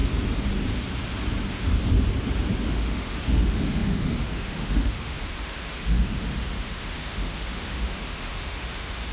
Soundscapes > Nature
Rain with distant thunder
lightning, rain, storm, thunder, weather